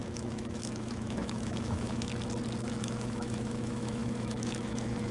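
Soup simmering in a crock pot: faint, irregular bubbling pops over a steady low hum.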